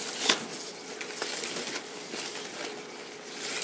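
Flax strips rustling and scraping against each other as they are pushed and pulled through a woven basket by hand, with a sharper click about half a second in.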